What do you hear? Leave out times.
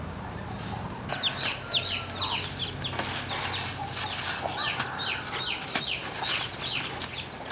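Birds chirping continuously.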